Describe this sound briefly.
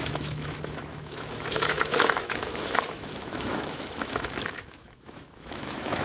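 Stones and soil poured from a plastic bag into a plastic basin.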